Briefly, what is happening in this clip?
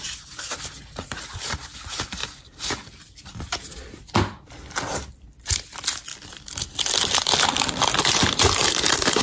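Light rustles and taps as trading cards are handled and a pack is lifted from its cardboard box.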